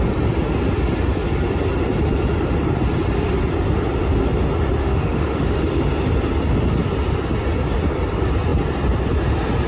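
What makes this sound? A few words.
freight train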